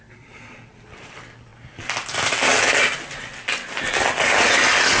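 Two loud rasping, rustling scrapes, each about a second long, as a boxing glove is handled and pulled onto a hand.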